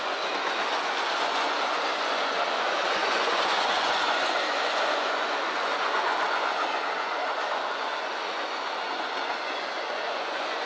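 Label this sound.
freight train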